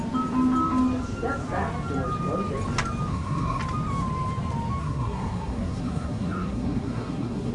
Metro Center Station DC
Flute player, metro train, commuter crowds
Washington, DC, USA, 16 September 2010, ~17:00